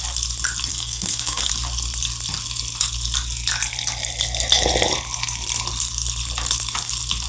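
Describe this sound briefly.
Cider-flavoured popping candy powder fizzing and popping in glasses of water: a steady hiss full of small crackling pops.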